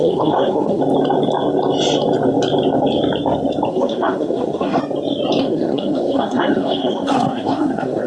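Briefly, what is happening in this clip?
Thick meatball curry simmering in an aluminium pot over a gas flame: a constant crackle of small bubbles popping and plopping, over a steady low hum.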